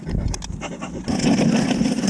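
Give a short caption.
A person panting heavily through a face mask, like a dog, while pushing a wheeled snow plough over hardened snow.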